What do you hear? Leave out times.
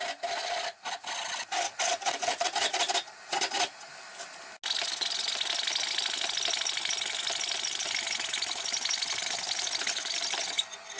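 Hand saws cutting through a maple plank.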